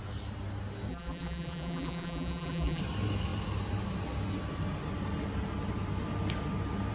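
Steady low hum and rush of a kitchen stove while cooking oil heats in a wok, slightly louder about two and a half seconds in; the oil is not yet hot enough to sizzle.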